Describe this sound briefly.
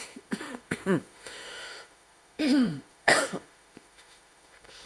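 Long-haired cat hacking and retching.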